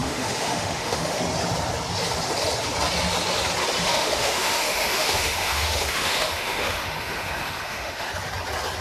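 Model train running past on a layout: a steady rumbling hiss of wheels on the track and the motor, loudest about three to six seconds in as it passes close, then easing.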